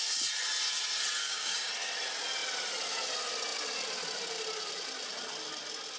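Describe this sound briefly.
Milwaukee metal-cutting chop saw with a carbide blade sawing through 1-inch round tubing, loud, with the tubing ringing.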